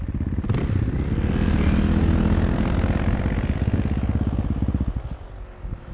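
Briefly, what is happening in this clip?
Snowmobile engine running hard under throttle.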